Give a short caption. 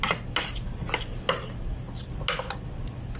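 Eating sounds: chewing.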